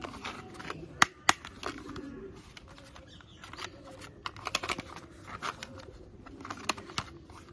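Hard plastic toy car parts clicking and knocking as they are handled, in a scattering of sharp clicks with a cluster of them around the middle.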